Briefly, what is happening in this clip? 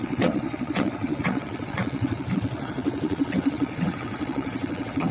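Engine of a portable concrete mixer running steadily, with a strong low hum.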